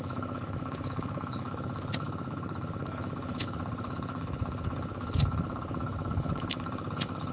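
A plastic lighter being struck four times, sharp clicks spaced a second or two apart, as it is held to a firecracker fuse. A steady motor-like drone runs underneath.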